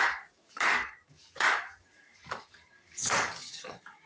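Footsteps in slippers going down a flight of stairs, a series of slaps about one every three-quarters of a second.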